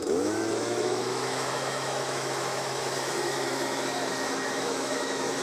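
Leaf blower spinning up about half a second in, then running steadily with an airy rush.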